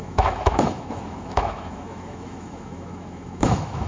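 Aerial firework shells bursting: a quick run of three bangs about half a second in, a single bang a little after one and a half seconds, and another near the end.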